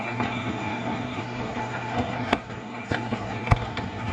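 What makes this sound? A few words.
juicer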